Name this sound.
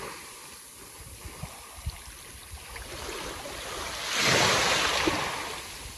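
sea waves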